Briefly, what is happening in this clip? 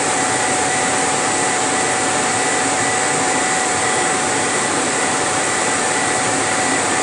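Laser engraving machine running as it engraves a wooden sheet: a steady, blower-like rushing of air with a constant whine over it.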